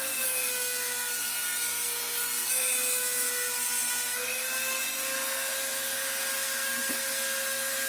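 Handheld rotary tool with a cutting wheel running at high speed, a steady high whine, as it cuts through the crimped metal rim of an inline transmission filter housing; the pitch dips slightly at moments as the wheel bites in.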